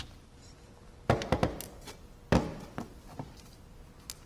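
Hand tools and small carburetor parts clinking and knocking on a metal workbench as they are set down and handled: a string of short, sharp taps, the loudest about two and a half seconds in.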